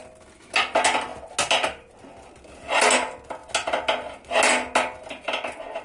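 Metal clinks and scrapes of a wrench on the brass union nut of a gas water heater's heat exchanger pipe as the nut is loosened: a series of sharp clanks, loudest about three seconds in and again just before five seconds.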